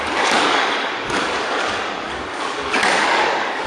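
Squash ball being struck during a rally: sharp cracks of racket on ball and ball off the walls, the two loudest about half a second in and about three seconds in, each echoing briefly in the enclosed court, with fainter knocks between.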